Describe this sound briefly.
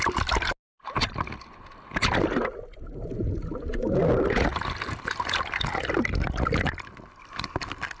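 Sea water gurgling, sloshing and bubbling around a camera held at and under the surface, with many sudden splashes and knocks throughout.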